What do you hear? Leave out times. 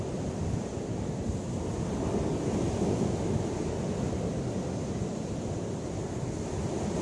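Lake Michigan waves breaking on a sandy beach.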